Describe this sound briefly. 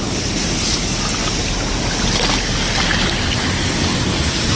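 Steady rush of wind on the microphone while a fishing magnet on a wet rope is hauled up out of canal water, with faint water noise and light knocks.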